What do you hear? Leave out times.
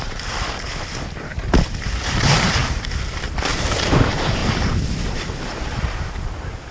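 Wind buffeting the microphone and skis hissing over snow on a downhill run.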